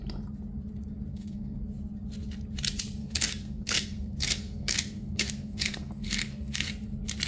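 A hand-twisted McCormick black peppercorn grinder grinding pepper in a quick run of short grinding strokes, about two a second, starting about two and a half seconds in.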